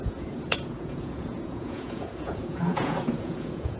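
A single sharp click about three-quarters of a second in, followed by faint handling and rustling sounds near the end, like small objects being moved at a table.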